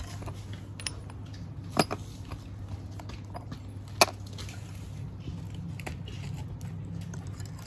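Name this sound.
dishes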